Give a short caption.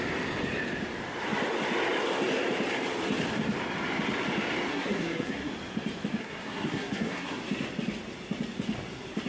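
Freight train of tank wagons passing close by.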